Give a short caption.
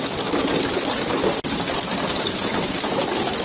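A steady high-pitched hiss with birds calling over it.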